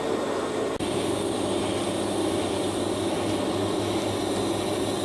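Arc welding on a stainless steel exhaust pipe: a steady hiss with a low hum, broken off once for an instant about a second in.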